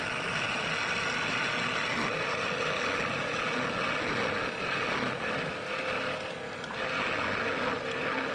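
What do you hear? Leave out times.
Wood lathe running.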